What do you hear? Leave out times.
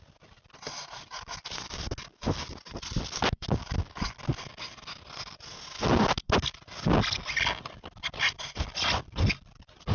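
Roosevelt elk rubbing its fur and head against a trail camera, right on its microphone.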